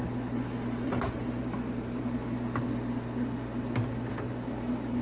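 Light clicks and taps of clear plastic dehydrator trays being handled and lifted off, with three sharper clicks, over a steady low hum.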